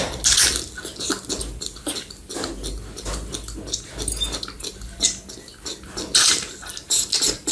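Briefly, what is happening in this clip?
Two baby monkeys sucking milk from plastic feeding bottles: a run of faint wet clicks and smacks.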